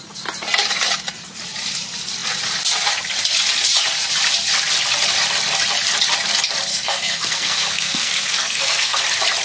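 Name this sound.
water splashing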